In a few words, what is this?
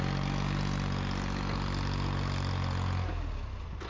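tractor engine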